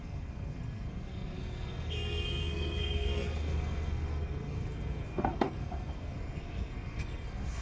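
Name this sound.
traffic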